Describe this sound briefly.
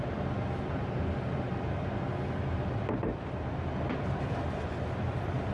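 A steady mechanical hum throughout, with a few scattered clinks and knocks of a spoon against a ceramic bowl and the skillet as chili is dished up.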